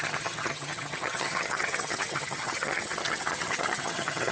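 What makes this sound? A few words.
cooking pan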